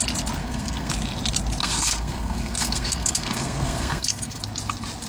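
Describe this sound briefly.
Close-up eating sounds of a person biting and chewing a California burrito: wet chewing with frequent short crunches and clicks, over a low rumble.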